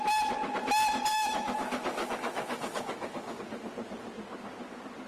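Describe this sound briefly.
Steam locomotives working trains past: first the GWR Castle-class 4-6-0 'Nunney Castle' with a rapid chatter of exhaust beats.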